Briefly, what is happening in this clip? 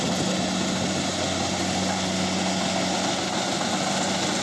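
Kubota rice combine harvester running steadily as it works through the standing rice. The engine drone grows gradually louder as the machine comes closer.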